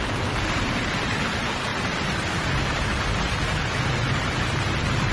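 Steady rain falling, a dense even hiss with no breaks.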